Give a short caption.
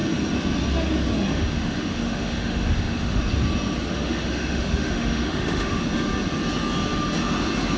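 Steady distant engine drone over outdoor ambience, with a low rumble and a faint steady whine.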